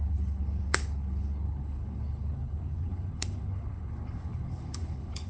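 A few small sharp clicks from the hand-held Magura MT7 brake lever assembly as the lever is squeezed and its BAT plug is fitted back in, the loudest about half a second in, over a faint steady low hum.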